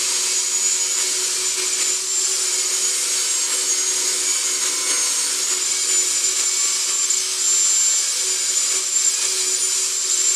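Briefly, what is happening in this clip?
Portable jobsite table saw running steadily with a constant high motor whine as hardwood boards are fed through the blade, ripped to width and cut to length.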